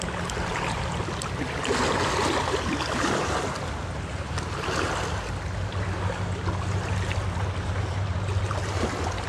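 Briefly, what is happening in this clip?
Wind rumbling on the microphone over small waves lapping at a lakeshore.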